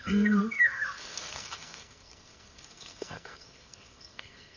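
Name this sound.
plant rustling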